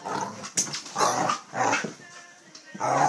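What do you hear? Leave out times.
A Doberman and a Border Collie play-fighting, growling and barking in irregular bursts.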